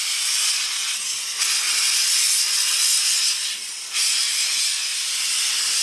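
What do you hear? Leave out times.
Double Fairlie steam locomotive Merddin Emrys blowing off steam with a loud hiss.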